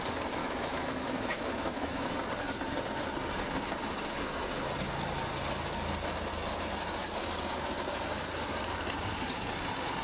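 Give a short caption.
O gauge model train running steadily along its track: a continuous whirr from the locomotive with the rattle of its wheels on the rails.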